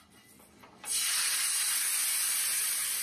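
Light brushing scrapes on a hot cast-iron pan, then a loud, steady sizzle starts suddenly about a second in and cuts off abruptly just before the end.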